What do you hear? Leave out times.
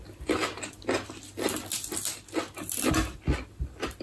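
A person chewing and biting crunchy raw vegetables and snail salad.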